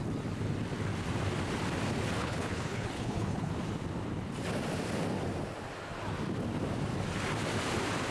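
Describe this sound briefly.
Small sea waves breaking and washing up onto a sandy beach.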